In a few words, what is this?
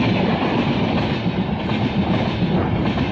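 train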